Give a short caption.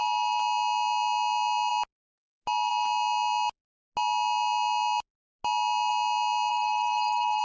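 Phone Wireless Emergency Alert attention tone: a loud, steady two-note alarm tone in four blasts, long, short, short, long.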